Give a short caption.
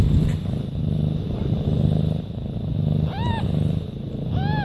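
Persian mother cat purring steadily in slow, even pulses while nursing her newborn kittens.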